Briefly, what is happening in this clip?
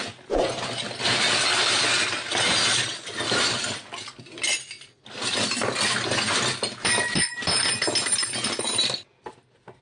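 Crinkling and rustling of plastic packaging and cardboard as a box of miniature toy kitchenware is opened and handled.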